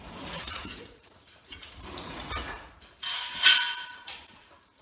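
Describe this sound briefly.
Metal parts of a generator being worked on a chain hoist: irregular clanking, scraping and chain rattle.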